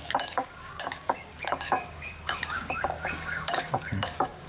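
A metal spoon clinking and scraping against a ceramic bowl as a wet cockle salad is tossed, in quick irregular clinks.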